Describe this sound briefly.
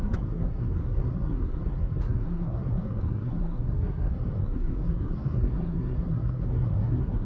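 Fiat Egea's 1.6 turbodiesel four-cylinder and its tyres at motorway cruising speed: a steady, even, low rumble that does not change.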